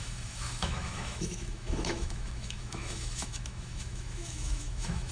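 A sharp click right at the start, then faint scattered ticks and rustles over a low steady hum.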